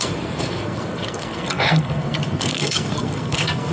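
People eating roast goat with their hands: meat being torn apart and chewed, with a scatter of short crunchy clicks and rustles.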